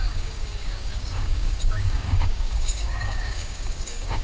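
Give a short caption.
A climber's hands and shoes scuffing and tapping on the rock, a few faint taps, over a steady low rumble on the body-mounted camera's microphone.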